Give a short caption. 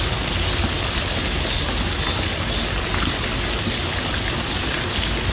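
Steady high-pitched outdoor hiss of natural ambience.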